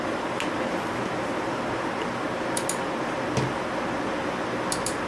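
A few sharp computer mouse clicks, some in quick pairs, over a steady low hiss of room and microphone noise.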